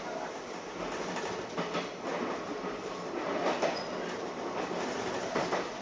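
Kintetsu electric train running along the track, heard from inside the front of the car: a steady rumble from the wheels and running gear, with irregular sharp knocks as the wheels pass over the track.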